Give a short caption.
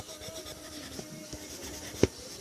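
Coloured pencil strokes rubbing and scratching on heavy mixed-media paper, an even scratchy shading sound.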